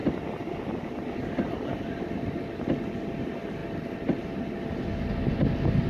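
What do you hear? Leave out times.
Car moving slowly through standing floodwater, heard from inside the cabin.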